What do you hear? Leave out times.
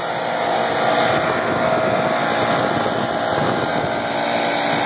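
Small gasoline engines running steadily: a Jacobsen walk-behind greens mower pulling a Core Hog attachment, and a backpack leaf blower.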